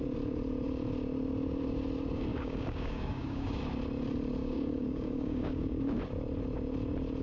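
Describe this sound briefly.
An engine running steadily at constant speed.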